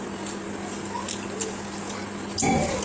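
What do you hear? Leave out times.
Background voices, children's among them, calling out now and then over a steady low hum.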